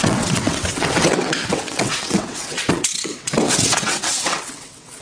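A box cutter slicing through packing tape along a cardboard box's seams, then the cardboard flaps being pulled open with scraping, rustling and sharp clicks.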